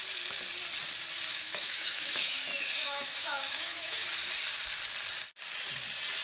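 Onion, potato and tomato sizzling steadily as they fry in oil in a clay pot, with a wooden spatula stirring and scraping against the pot and a few light knocks. The sound drops out for an instant about five and a half seconds in.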